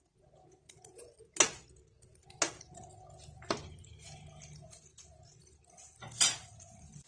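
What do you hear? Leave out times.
A metal ladle scraping and knocking against a non-stick wok as chicken is stirred in its sauce, in sharp separate strokes.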